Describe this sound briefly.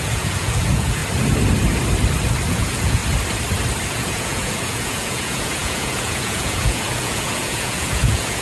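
Torrential rain pouring down in a steady hiss.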